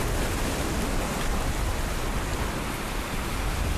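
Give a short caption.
Sea waves breaking and washing over a rock shore in a continuous surging rush that swells and eases, with a deep rumble of wind on the microphone underneath.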